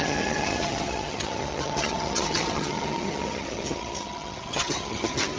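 Newag Impuls electric multiple unit rolling past at low speed: a steady electric whine over the running noise, with irregular sharp clicks of the wheels over rail joints from about one and a half seconds in, more frequent in the second half.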